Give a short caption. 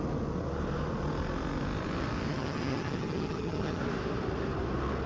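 Kawasaki KLX250S's single-cylinder four-stroke engine running at city cruising speed, its pitch rising and falling, under heavy wind noise on the helmet-camera microphone. Other motorcycles in the group add their engines around it.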